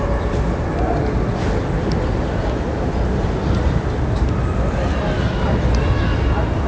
Bergfriedstraße, Berlin, Germany - Backyard reverb – so much that sirens becomes continuous
A walk recording through the Hinterhof on the map, voice reverberate in the tunnel under the apartment blocks. A robin sings - good to hear they've started again after their summer/early autumn break. The acoustics in here are so strong that sirens sounds merge into a continuous tone.